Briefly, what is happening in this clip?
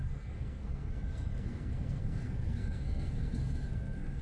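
Steady low engine rumble of a running vehicle or boat, with a thin steady high whine over it.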